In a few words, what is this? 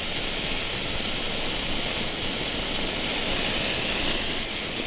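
flare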